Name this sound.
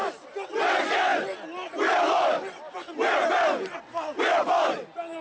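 chanting team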